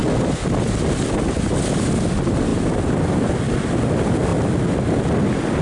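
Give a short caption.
Wind buffeting the microphone over the steady wash of breaking ocean surf, with a heavy low rumble.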